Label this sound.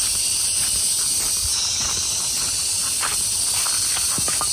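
cicada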